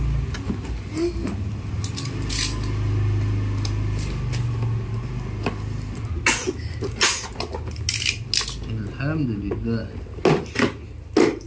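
Cardboard boxes being handled and opened, with sharp clicks and scrapes as a tool slits the packing tape, several in the second half, over a low steady hum.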